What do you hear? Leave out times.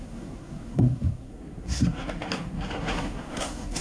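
A 3x3 speedcube being turned very fast in a speedsolve.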